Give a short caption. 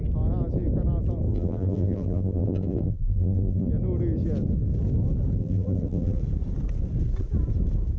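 Wind buffeting a GoPro Hero5 Black's microphone: a loud, steady low rumble, with faint voices now and then.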